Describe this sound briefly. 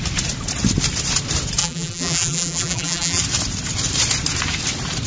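Wire-mesh mouse trap with crabs inside clicking and rattling as it is handled and its door worked open.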